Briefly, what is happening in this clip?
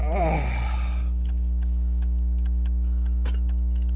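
Steady mains hum from a camcorder run on AC power with its microphone not grounded, over faint scattered clicks.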